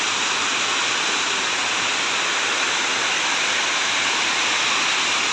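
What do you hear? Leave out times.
Shallow forest creek flowing steadily over rocks and around fallen logs, an even rushing sound of running water.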